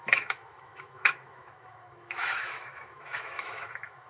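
Two sharp clicks of small plastic bottle caps being handled, then two spells of rubbing and scraping noise as the hands move over the table.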